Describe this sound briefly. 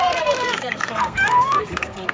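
Several spectators' voices talk and call over one another.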